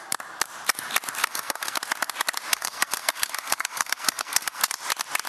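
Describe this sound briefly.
Audience applauding, with many individual claps distinct.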